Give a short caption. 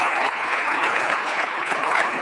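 Audience applause: many people clapping their hands.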